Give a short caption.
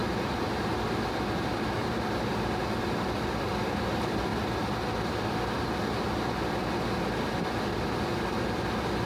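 Steady low rumble and hum inside a stopped car's cabin, typical of the engine idling.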